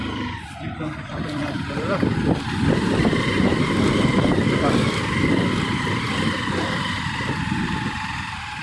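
A motor vehicle running along a rough dirt track, a steady low rumble with an uneven, jolting texture.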